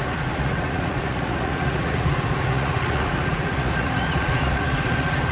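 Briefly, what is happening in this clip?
G-class diesel locomotive G532 approaching at the head of a freight train, its engine drone growing steadily louder, with a thin steady whine that strengthens as it nears.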